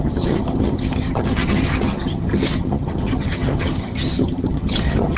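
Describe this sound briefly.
Golden retriever licking and mouthing at a person's hand: faint, scattered wet clicks and smacks of tongue and mouth.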